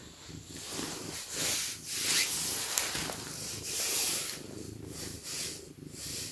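Domestic cat purring faintly and steadily while it is being stroked.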